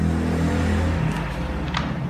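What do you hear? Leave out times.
A passing motor vehicle.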